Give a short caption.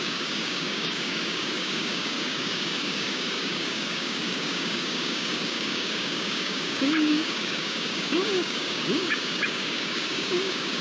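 Short, low mewing calls from an unseen Iberian lynx over a steady hiss.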